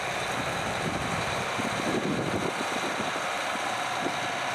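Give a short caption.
2012 John Deere 8360R tractor's six-cylinder diesel engine running steadily as the tractor drives, with a faint high whine on top. Wind buffets the microphone at times.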